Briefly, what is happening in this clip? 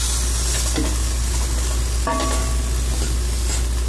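A wooden spoon stirring a thick mix of corn kernels, flour and sugar in a stainless steel saucepan, with scattered knocks and clinks of the spoon against the pot. There is a steady low hum underneath.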